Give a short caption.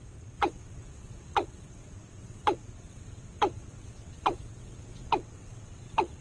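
Watercock calls.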